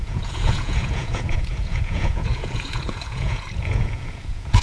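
Wind rumbling on the microphone with faint water movement, and about five seconds in a quick cluster of three or four sharp, loud thumps.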